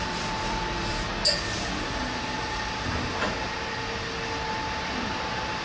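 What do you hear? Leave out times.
Steady hum of workshop machinery and ventilation.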